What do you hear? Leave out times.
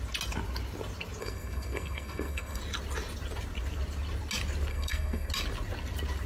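Metal spoon and fork clicking against a plate as food is picked apart.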